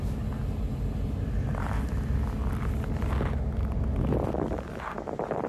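A low, steady engine rumble that dies away about four and a half seconds in, with irregular crunching or rustling sounds on top.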